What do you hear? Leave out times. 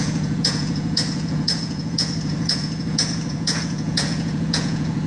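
A steady low machine hum.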